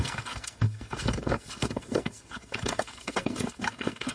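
Irregular clicks, taps and knocks of hand work at a wall, with a few dull thumps in the first second and a half.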